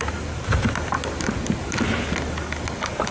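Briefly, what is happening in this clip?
A guinea pig scampering on carpet.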